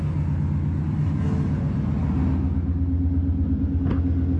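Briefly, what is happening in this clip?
2015 Ford Mustang GT's 5.0-litre V8 idling with a steady low rumble.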